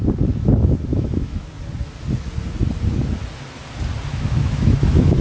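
Wind buffeting the microphone outdoors, an uneven low rumble that rises and falls in gusts.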